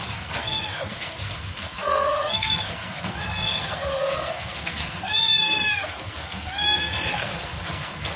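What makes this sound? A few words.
kitten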